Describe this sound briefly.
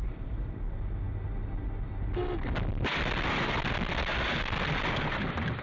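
Car dashcam audio of a road crash: the heavy, distorted rumble of the car in motion.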